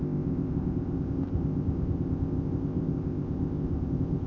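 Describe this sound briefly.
Steady cabin noise inside a Boeing 737-300 by an over-wing window: airflow and the CFM56-3 turbofans running on descent, an even low rush with a faint steady hum above it.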